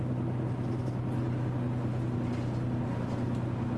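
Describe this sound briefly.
Diesel engine and road noise of a moving route bus, heard from inside the passenger cabin: a steady low drone over a continuous rumble.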